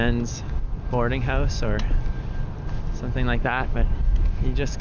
East Village, Calgary, AB, Canada - King Eddy, Rooming House
This is my Village
Tomas Jonsson
13 April 2012, ~17:00